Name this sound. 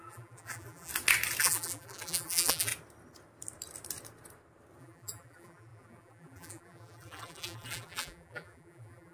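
packaging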